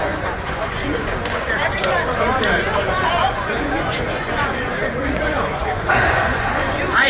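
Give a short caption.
Indistinct chatter and calls of softball players across an outdoor field.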